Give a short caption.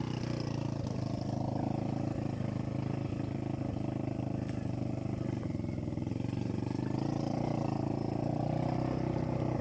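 Motorcycle engine running close by as it rides along a dirt jungle trail, its note shifting up and down with the throttle.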